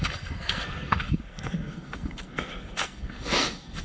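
A trail runner's footsteps crunching on dry fallen leaves in a steady running rhythm, with a loud breath about three and a half seconds in and a low rumble on the microphone.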